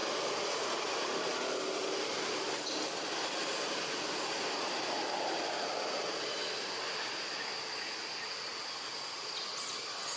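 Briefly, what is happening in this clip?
Steady high-pitched drone of insects in tropical forest.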